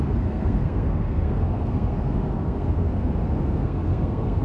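Steady road and wind noise inside the cab of a 2024 Toyota Tundra pickup cruising at interstate speed: a low rumble of tyres and wind that stays even throughout.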